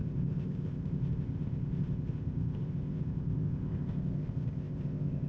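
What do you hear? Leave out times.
Steady drone of engine and airflow noise heard inside the cabin of a Boeing 737-900ER from a seat over the wing, its CFM56-7B turbofans at climb power shortly after takeoff.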